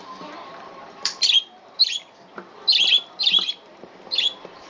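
A yellow budgerigar giving a string of short, harsh squawking chirps, about one a second.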